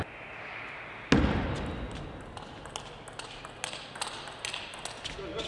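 Table tennis ball bouncing in a series of light, irregular clicks through the second half. Earlier there is a brief loud burst of noise at the start and a sudden loud thump about a second in, the loudest sound.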